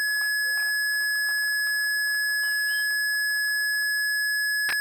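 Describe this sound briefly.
A loud, steady high-pitched tone runs throughout, over a soft noisy wash.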